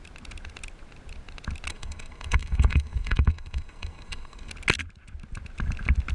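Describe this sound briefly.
Mountain bike descending a loose gravel trail: a constant clatter of rapid clicks and rattles as the bike and its camera mount shake over the stones, with tyres crunching and a low wind rumble on the microphone.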